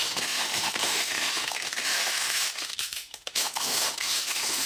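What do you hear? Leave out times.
Thin plastic film wrapper being torn and peeled off a plastic toy capsule, crinkling continuously.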